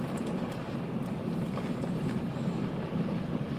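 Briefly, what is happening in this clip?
Car rolling slowly along a gravel track, heard from inside the cabin: a steady low rumble of tyres crunching over the stones, with a few sharp ticks of stones.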